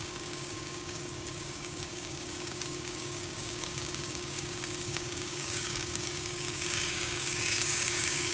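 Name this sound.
frying fish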